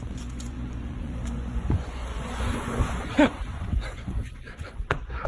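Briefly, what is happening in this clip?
Footsteps and phone-handling rustle while walking over gravel and grass.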